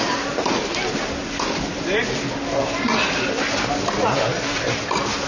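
Tennis balls being struck and bouncing during a rally, sharp knocks about five times at irregular intervals, over a murmur of spectator voices.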